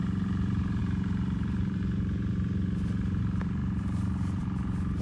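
A steady, unchanging low engine drone, like a motor running at idle, with a few faint clicks about two and a half to three and a half seconds in.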